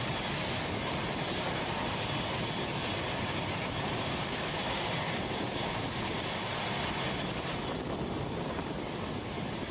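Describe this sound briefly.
Turbine engine of a parked ATR 72 turboprop airliner running steadily: an even rush with a thin, constant high whine over it.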